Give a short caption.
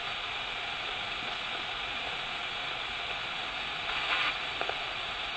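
Ghost box radio hissing with steady static interference.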